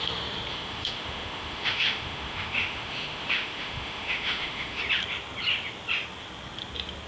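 Small birds chirping in short, irregular calls, with a single sharp click about half a second in.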